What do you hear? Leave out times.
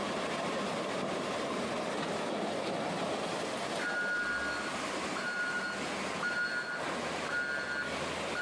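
Loud, steady rush of a muddy floodwater torrent.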